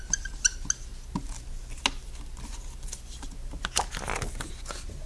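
Dry-erase marker squeaking on a whiteboard in several short strokes during the first second, then a few light clicks and a brief paper rustle about four seconds in as a card is handled on the board.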